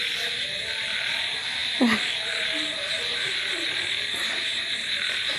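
Steady night chorus of calling frogs, with one short falling sound about one and a half seconds in.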